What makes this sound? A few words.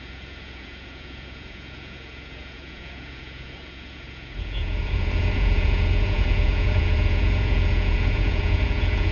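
boat engine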